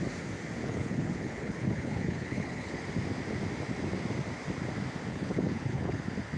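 Wind buffeting the microphone, with ocean surf washing behind it.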